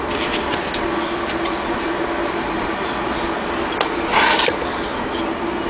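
Antique Willcox & Gibbs hand-crank chain-stitch sewing machine being turned by hand, its mechanism ticking lightly, with a few sharper clicks about four seconds in.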